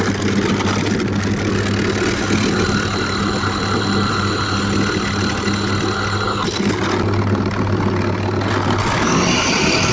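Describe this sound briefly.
Drill press motor running with a steady hum while the bit drills through steel bracket stock.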